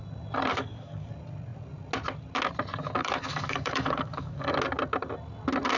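Dry clay rolls crunching and crackling as they are squeezed and broken in the hands, in a series of short bursts; the last, near the end, is the loudest.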